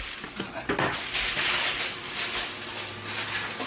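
Aluminum foil crinkling as a torn-off sheet is handled, with one sharp knock about a second in.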